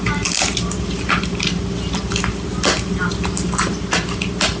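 Sticky homemade slime being stretched and squeezed by hand, giving faint, irregular sticky pops and clicks.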